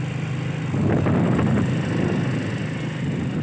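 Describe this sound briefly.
Engine and road noise of a moving vehicle, heard from on board.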